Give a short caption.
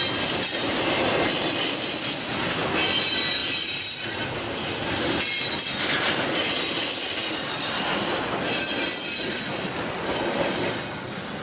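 Double-stack intermodal container train rolling past at close range: a steady rumble of well cars.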